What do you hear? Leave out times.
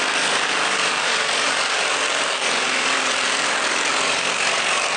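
Small garden tractor engine running steadily under load while dragging a stoneboat sled across a dirt floor.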